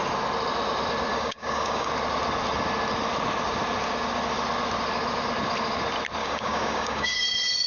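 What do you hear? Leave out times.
Diesel train in motion, heard from inside the carriage at the window: a steady engine drone with a low rumble.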